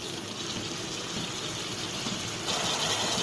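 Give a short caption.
Spiced onion masala sizzling and frying in a kadai as it is stirred with a spatula.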